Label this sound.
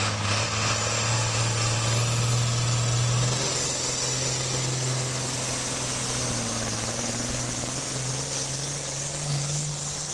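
tractor engine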